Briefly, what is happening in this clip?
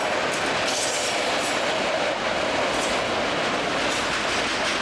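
Empty autorack freight cars rolling past at speed: a steady rumble and rattle of steel wheels on the rails, with occasional sharp clicks.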